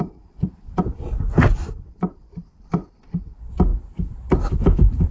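Irregular light clicks and knocks of hands fitting a small O-ring onto the threaded crankshaft end of a KTM EXC two-stroke engine, with a low handling rumble. The sharpest knock comes a little under one and a half seconds in.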